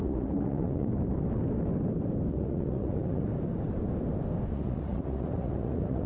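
Steady, loud wind rushing over the microphone of a camera on a paraglider in flight.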